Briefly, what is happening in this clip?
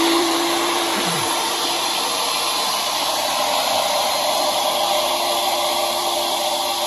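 Portable benchtop table saw running and ripping a timber board lengthwise.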